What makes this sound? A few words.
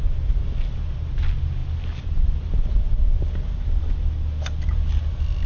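motorcycle engine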